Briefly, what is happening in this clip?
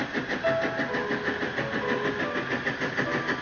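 LNWR Coal Tank 0-6-2T steam locomotive No. 1054 hauling its carriages towards and past the listener, its exhaust beats in a fast, even rhythm growing steadily louder.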